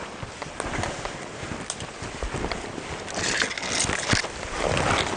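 Snowshoe footsteps crunching through deep snow with dry twigs and branches snapping sharply now and then, the crunching and snapping growing louder toward the end.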